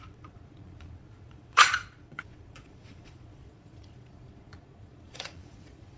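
Chunky plastic toy building blocks clacking: one loud, sharp knock about one and a half seconds in, with a few lighter clicks around it.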